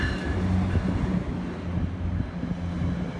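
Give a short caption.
Virginia Railway Express commuter train passing close by.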